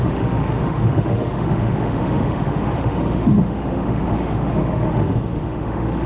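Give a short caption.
Dodge Charger Scat Pack's 6.4-litre 392 HEMI V8 and road noise, heard from inside the cabin while cruising steadily at highway speed.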